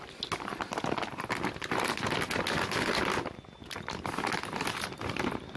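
Plastic snack bag crinkling as it is held and turned in the hand, in irregular spells of crackling with a short pause about three and a half seconds in.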